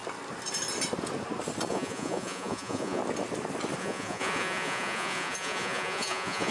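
Food frying on a flat-top griddle, a steady sizzle with metal spatulas and tongs clinking and scraping on the hot plate; the sizzle gets louder about four seconds in.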